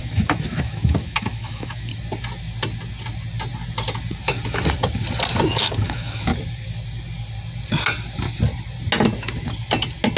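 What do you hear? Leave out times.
Socket ratchet clicking in short runs, with pauses and scattered knocks between, as a 10 mm airbag mounting bolt is tightened.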